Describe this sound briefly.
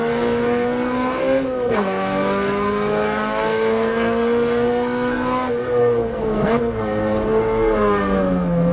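Car engine heard from inside the cabin on a fast lap of a race circuit. It revs up repeatedly, with a sudden drop in pitch at each upshift, and slowly winds down again into the corners.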